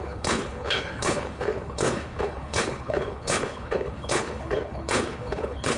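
Paintball marker firing single shots at a steady, unhurried pace, roughly one every three-quarters of a second, each shot short and sharp.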